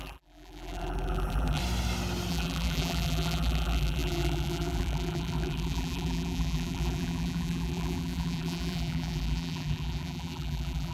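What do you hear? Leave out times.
John Deere 2250 tractor's diesel engine running steadily under load while driving a Polish drum mower through alfalfa.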